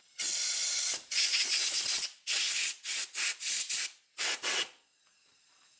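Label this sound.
air blow gun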